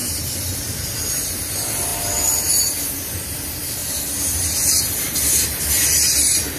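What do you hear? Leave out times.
CN double-stack intermodal train's well cars rolling past: a steady rumble of steel wheels on the rail with a hiss of steel on steel above it.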